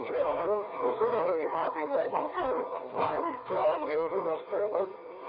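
A man speaking in an old, narrow-band recording with steady hiss; the words are not made out.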